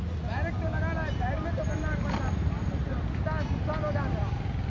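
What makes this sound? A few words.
road traffic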